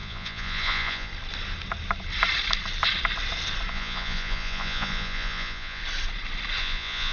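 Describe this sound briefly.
Skis sliding and scraping over snow on a downhill run: a continuous rasping hiss that swells and fades in waves, with scattered sharp clicks.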